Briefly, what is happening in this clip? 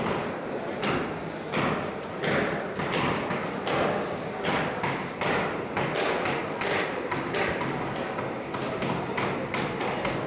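A fast, irregular series of sharp knocks and taps.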